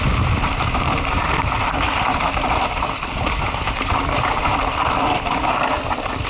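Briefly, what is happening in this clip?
Enduro mountain bike riding downhill on a forest trail: tyres rolling and crunching over dry leaves, dirt and loose stones, with the bike rattling and knocking over bumps.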